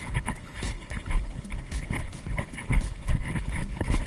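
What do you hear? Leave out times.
Mountain bike clattering down a rough, rocky trail, heard from a camera mounted on the bike.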